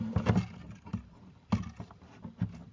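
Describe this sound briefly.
Blue plastic old-work electrical box and a wired switch-outlet combo being handled and pushed into a wooden cabinet opening: a series of sharp plastic clicks and knocks with low bumping and rustling.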